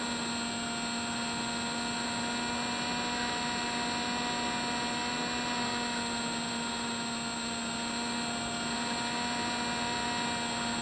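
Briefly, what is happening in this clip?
Hubsan Spyhawk model plane's electric motor and propeller whining steadily in flight, heard from a camera mounted on the plane, over a rush of wind.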